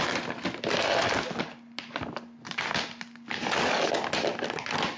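Plastic packaging crinkling as it is handled, in irregular crackly bunches, over a faint steady hum.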